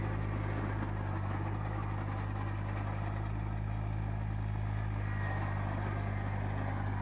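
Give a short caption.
Kubota BX1860 compact tractor's three-cylinder diesel engine running at a steady speed as the tractor drives about.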